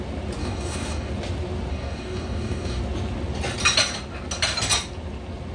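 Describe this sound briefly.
A pot of chicken adobo simmering on the stove under a steady low hum.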